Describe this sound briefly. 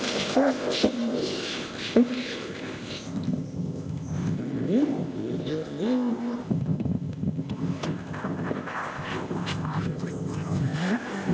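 Rally car engines revving hard on a loose gravel stage, the pitch climbing and dropping over and over as the cars accelerate, shift and lift, with tyres scraping on the gravel.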